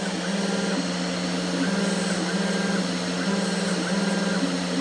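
Small CNC mill's 500-watt spindle running steadily while it mills traces into a copper-clad circuit board. Its stepper motors give short whining tones that start and stop every half second or so as the axes move.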